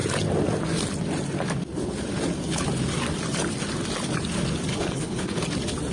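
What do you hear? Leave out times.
Hands squeezing and breaking up a soaked lump of red dirt in a basin of muddy water: wet squelching and splashing with irregular sharp slaps.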